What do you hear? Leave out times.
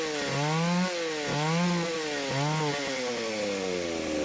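McCulloch Pro Mac 610 two-stroke chainsaw running.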